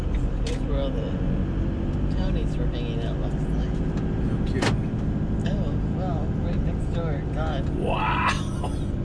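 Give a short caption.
Van engine and road noise heard from inside the cab while driving.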